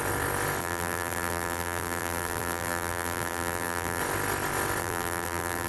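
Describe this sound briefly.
Bairan STW120P waste-oil burner starting up: its blower motor and air pump come on suddenly and run with a steady hum.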